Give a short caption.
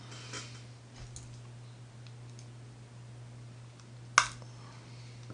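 Small metal clicks and a faint scrape of a screwdriver working the side-plate screws of a Shimano Bantam Curado CU-200 baitcasting reel.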